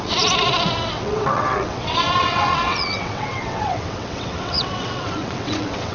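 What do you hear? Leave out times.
Bleating farm animal.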